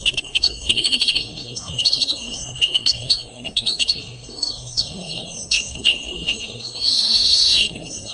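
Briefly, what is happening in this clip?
European greenfinch singing: fast twittering trills and chirps, broken several times by long, drawn-out buzzy notes.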